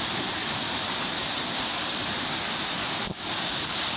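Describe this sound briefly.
Whitewater rapid pouring over a rocky chute: a loud, steady rush of churning water.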